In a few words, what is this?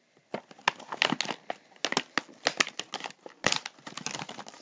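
plastic packaging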